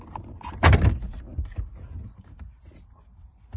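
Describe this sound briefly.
Plastic dash bezel and factory radio of a 2011 Ford Mustang being pried out of the dash by hand.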